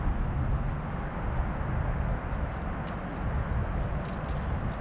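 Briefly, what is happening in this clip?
Steady low rumbling noise on the microphone, with scattered light metallic clicks and clinks of a climber's rope-rescue hardware (carabiners, descent device) as he lowers a rescue dummy and handles his rigging.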